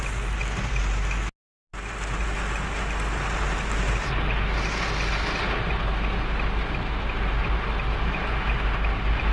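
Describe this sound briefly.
Heavy rain drumming on a moving car, heard from inside the cabin, over steady tyre and road noise and a low rumble.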